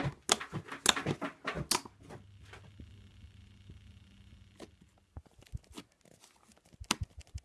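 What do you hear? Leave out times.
Slime being pressed and worked by hand, giving rapid sharp pops and crackles in four spells with short pauses between.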